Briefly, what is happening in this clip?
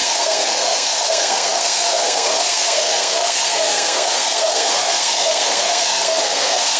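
Airless spray gun spraying ready-mix filler onto a wall: a steady, loud hiss with a fast flutter underneath.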